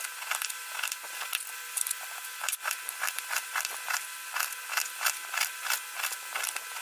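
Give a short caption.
Kitchen knife slicing a lemon on a plastic cutting board.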